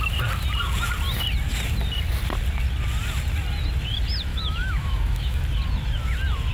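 Outdoor ambience of many birds chirping and whistling in short rising and falling calls, over a steady low rumble, with one sharp click a little under two and a half seconds in.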